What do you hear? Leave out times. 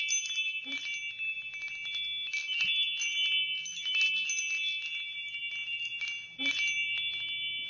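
Wind chimes tinkling.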